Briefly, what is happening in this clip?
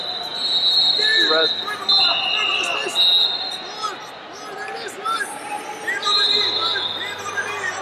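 Wrestling-arena hubbub: scattered, indistinct voices and shouts echoing in a large hall.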